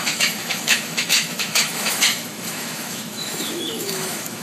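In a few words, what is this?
clicks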